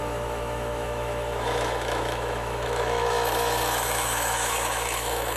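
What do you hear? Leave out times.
Bench grinder running with a steel knife blade pressed against its wheel: a steady motor hum and whine under the hiss of metal being ground.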